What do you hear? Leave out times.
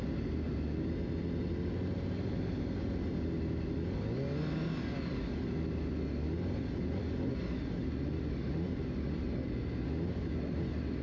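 Honda CBR1000RR-R Fireblade's inline-four engine idling on the starting grid.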